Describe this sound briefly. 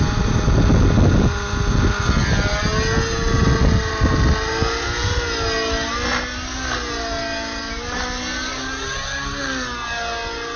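Hirobo radio-controlled helicopter flying 3D aerobatics.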